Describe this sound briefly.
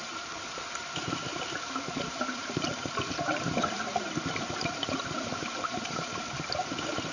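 Underwater sound picked up through a camera housing: continuous gurgling, rushing water noise typical of a scuba diver's exhaled bubbles.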